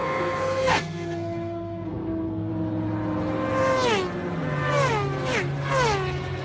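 A BMW S1000RR-series superbike's inline-four engine idling while stationary, blipped hard on the throttle: once about half a second in, then four quick revs about a second apart, each pitch shooting up and falling back to idle.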